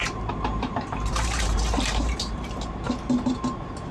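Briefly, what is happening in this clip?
Water pouring in a thick stream into a plastic basin of cut cassava, changing the soaking water, which is done every day of the three-day soak for making oyek.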